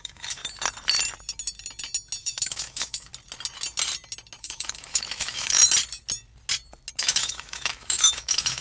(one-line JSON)
{"title": "Srem, Andrew's house - metal rubbish", "date": "2010-07-03 12:54:00", "description": "rummaging with scraps of metal, old pipes, chains, bolts, wire, nails, rusty tools etc.", "latitude": "52.09", "longitude": "17.00", "altitude": "85", "timezone": "Europe/Warsaw"}